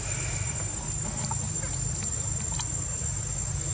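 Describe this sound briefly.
Steady high-pitched insect drone, one unbroken tone, over a low background rumble.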